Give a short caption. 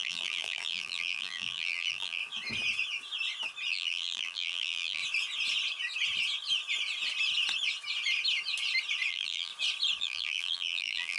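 A brood of young Easter Egger chicks peeping and chirping without pause while they peck at bread.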